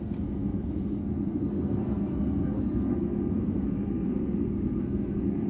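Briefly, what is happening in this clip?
Steady low drone and hum inside a jet airliner's cabin while the plane stands on the ground being de-iced.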